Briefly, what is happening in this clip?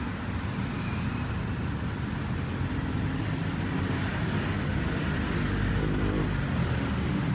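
Steady low rumble of motor traffic.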